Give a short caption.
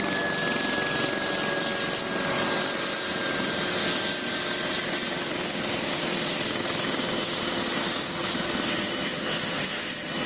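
Eurocopter EC155B helicopter's twin turboshaft engines running on the ground with the helicopter parked after landing, a steady loud turbine whine.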